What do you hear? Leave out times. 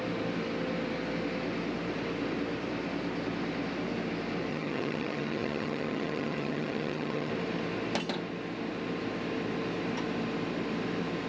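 MacDon self-propelled swather's diesel engine running steadily, heard from inside the cab along with a steady fan hum.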